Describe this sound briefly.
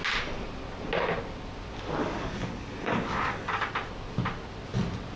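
Scattered clicks and knocks of handling as a bullet CCTV camera and its cable are fed through a hole in a suspended ceiling tile.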